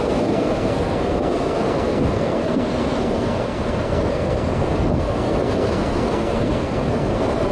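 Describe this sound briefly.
Rough sea and breaking waves with outboard-powered boats running through the chop, and wind buffeting the microphone.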